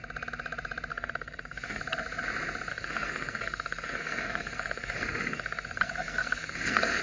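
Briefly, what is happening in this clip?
An engine running steadily with a fast, even pulse.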